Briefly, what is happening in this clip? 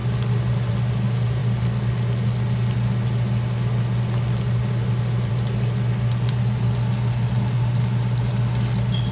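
A steady low hum, like a fan or motor, holding one level throughout, with no distinct sounds rising above it.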